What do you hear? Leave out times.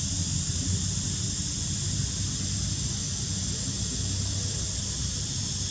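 Steady high-pitched drone of insects, over a low rumble.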